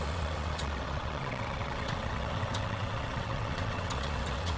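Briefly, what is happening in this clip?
Heavy diesel engines of the tow trucks running steadily as a low drone while their booms and winches lift a rolled-over cement truck back onto its wheels. A few faint clicks are scattered through it.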